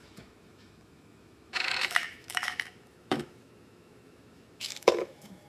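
Plastic bottles being handled while taking softgel capsules with a drink: a crackling rattle about one and a half seconds in, then a click, then a sharp knock shortly before the end.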